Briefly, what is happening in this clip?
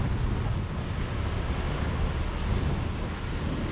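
Steady wind rushing over the microphone of a camera on a moving motorcycle, a dense low rumble with no clear engine note above it.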